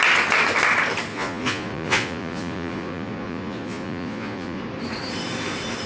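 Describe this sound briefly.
Small audience applauding.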